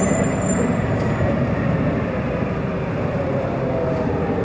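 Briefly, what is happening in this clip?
Large truck's engine running as it pulls away.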